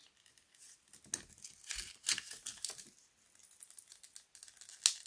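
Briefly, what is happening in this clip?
Adhesive tape being peeled and torn off a plastic jug to free a taped-on instruction booklet, in uneven rasping pulls with crinkling of its plastic sleeve.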